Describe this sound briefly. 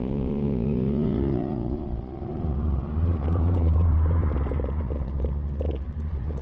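Small motor scooter being ridden: its engine note rises and falls with the throttle, and there is a heavy rush of wind on the microphone.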